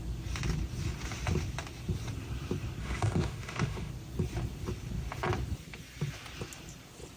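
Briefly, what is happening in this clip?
Newborn kittens suckling and squirming at their mother cat: faint, irregular wet clicking and smacking.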